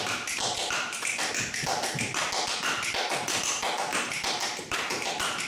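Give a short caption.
Tall carved wooden hand drums struck with bare hands in a fast, unbroken stream of strokes.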